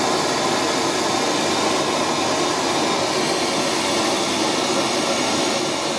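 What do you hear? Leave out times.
Gas blowtorch flame burning steadily as it heats a silver steel pawl to temper it to blue.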